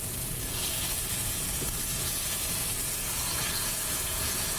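Salmon fillet sizzling steadily on a hot electric indoor grill as maple syrup is poured over it.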